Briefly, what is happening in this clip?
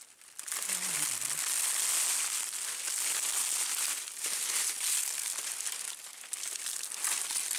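Dry leaf litter crunching and rustling as someone moves through it and handles the leaves.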